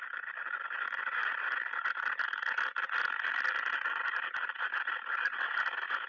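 Loud, steady hiss from a surveillance camera's built-in microphone, with scattered crackles and clicks starting about half a second in.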